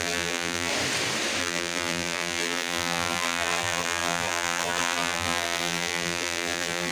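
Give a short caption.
Rushing water of a jungle stream.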